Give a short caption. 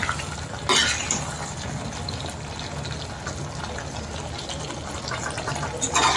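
Thick curry gravy simmering in a stainless steel pan, with scattered sharp pops and clinks as it bubbles and a steel ladle stirs and scrapes through it.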